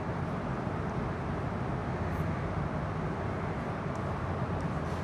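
Steady background noise, with a few faint taps of chalk writing on a blackboard.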